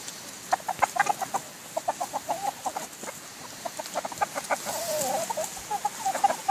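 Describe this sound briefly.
A flock of partridge-coloured Italian (Leghorn-type) chickens clucking.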